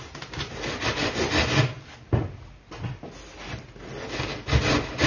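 A hand tool scraping across rigid foam board in several irregular strokes, each lasting about a second, with short pauses between.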